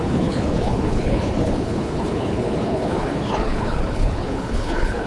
Rue de la République, Saint-Denis, France - Marché St Denis (no market)
This recording is one of a series of recording, mapping the changing soundscape around St Denis (Recorded with the on-board microphones of a Tascam DR-40).
25 May